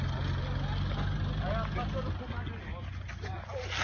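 A vehicle engine idling with a steady low hum, under the scattered voices of a crowd; the hum thins out a little past halfway.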